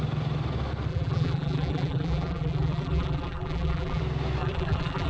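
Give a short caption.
Mitsubishi Fuso 220 PS self-loader truck's diesel engine running as the truck moves slowly, loaded with an excavator. It gives a low, steady engine note whose deepest part swells and fades a few times.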